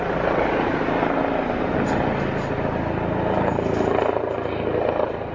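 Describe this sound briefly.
Air ambulance helicopter approaching to land.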